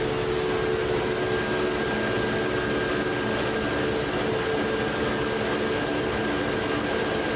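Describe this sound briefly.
Steady machinery hum of a running plastic strapping extrusion line: motors and winders drone as an even noise with several held tones, low ones and one higher whine.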